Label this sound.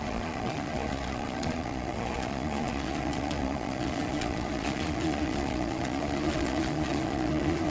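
stand mixer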